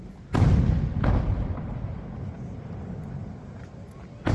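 Aerial firework shells bursting overhead: a loud bang about half a second in, a second one soon after, and a third near the end, each trailing off slowly.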